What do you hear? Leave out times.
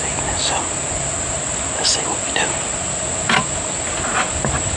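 Steady, high-pitched insect chorus, with scattered small clicks and taps.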